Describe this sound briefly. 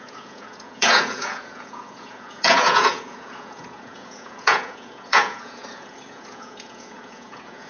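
A metal spoon knocking and scraping against a skillet while stirring rice, chicken and broccoli. There are about six sharp clanks at irregular intervals, two of them drawn out into short scrapes.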